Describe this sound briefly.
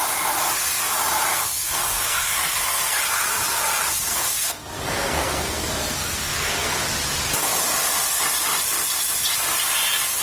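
Pressure-washer lance spraying a high-pressure water jet onto an alloy wheel: a steady, loud hiss.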